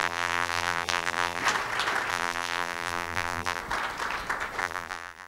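Audience applauding, many hands clapping steadily, cutting off suddenly near the end.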